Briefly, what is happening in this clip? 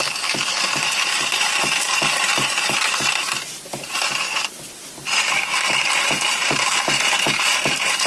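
Hand-crank coffee grinder being turned, crunching beans in a steady rhythm of grinding strokes, with two short pauses in the cranking.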